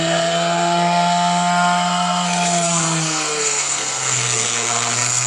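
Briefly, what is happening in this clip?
Homemade bench grinder driven by a blender motor, grinding a steel rod against its abrasive wheel. The motor's hum sags and recovers in pitch several times as the rod is pressed in and eased off, over a steady gritty hiss from the grinding.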